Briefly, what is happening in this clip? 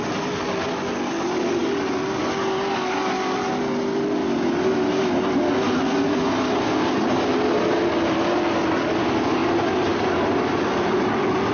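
A field of dirt-track pro stock trucks racing around the oval, their engines running hard with a wavering pitch as they go through the turns.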